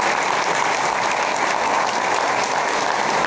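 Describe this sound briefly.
A banquet-room audience applauding, many hands clapping in a steady, unbroken stream.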